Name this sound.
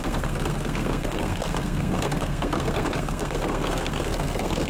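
rain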